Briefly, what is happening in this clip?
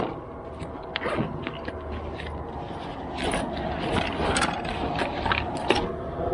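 Gear handling.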